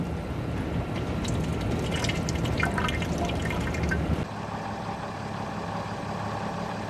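Fuel draining from the Cessna Caravan's EPA can into a clear plastic fuel sampler tube, trickling and splashing with a few small clicks. About two-thirds through, it gives way to a steady low hum.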